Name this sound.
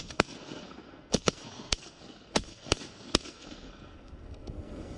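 cracks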